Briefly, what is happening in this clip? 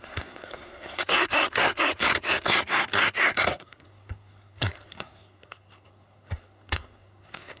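Knife whittling wood: a scraping of the blade shaving a stick.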